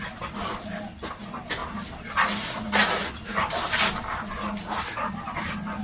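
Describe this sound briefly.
A dog panting in quick, uneven breaths.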